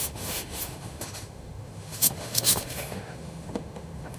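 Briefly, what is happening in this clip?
Sheet of origami paper being handled and folded: faint rustles and small crackles of paper.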